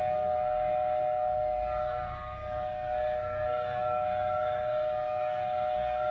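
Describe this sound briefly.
Federal Signal Thunderbolt outdoor warning siren sounding the Alert (steady tone) signal: a held two-note chord at a constant pitch. Its loudness swells and dips as the rotating horn sweeps toward and away.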